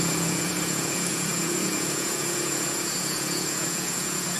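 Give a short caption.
Steady high-pitched insect trilling over a constant hiss.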